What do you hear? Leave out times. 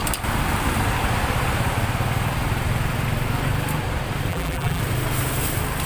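Steady roadside traffic noise with a few soft swells, as if from passing vehicles. A couple of light metal clicks from wire strainer baskets handled against a stainless pot.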